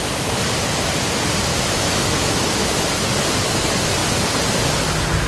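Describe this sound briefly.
Water rushing and churning in a loud steady torrent as it gushes through the openings of a dry-dock gate.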